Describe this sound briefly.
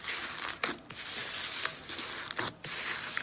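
Slime being pressed and squished by hand. First come quick sticky pops and squelches. After a short break, a foamy, bubbly slime being kneaded gives a steady crackling hiss with sharper pops.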